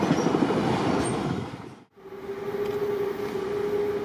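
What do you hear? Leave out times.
Freight trains passing through a station. An SBB Re 420 electric locomotive approaches with its wheels clicking over rail joints.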